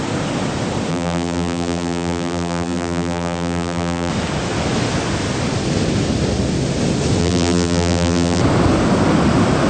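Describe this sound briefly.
Ocean surf breaking.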